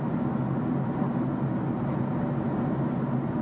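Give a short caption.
Steady cabin noise of a jet airliner in flight: an even, unbroken rush of engine and airflow noise with a low steady hum.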